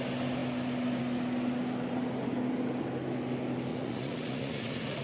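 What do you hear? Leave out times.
Massey Ferguson 40RS combine harvester and a Fendt tractor running steadily while cutting wheat and unloading grain on the move.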